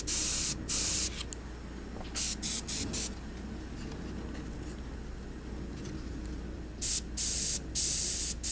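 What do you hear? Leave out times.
Airbrush hissing as it sprays paint in a string of short strokes.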